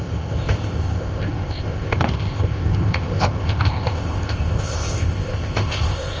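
Scattered light clicks and taps from plastic containers being handled: a clear plastic tub and a spray bottle. Under them runs a steady low rumble, with a brief hiss about four and a half seconds in and a steady hiss starting near the end.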